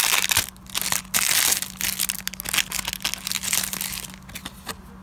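Crinkly packaging being handled, crackling busiest in the first couple of seconds and dying away after about four.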